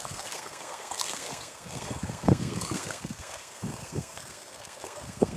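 Open water lapping and washing among drifting spring ice floes, with wind buffeting the microphone in irregular gusts. The strongest gust comes about two seconds in.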